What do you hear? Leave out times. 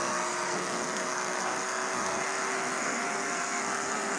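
Electric sewing machine running at speed while stitching free-motion embroidery, a steady motor whine with the needle going.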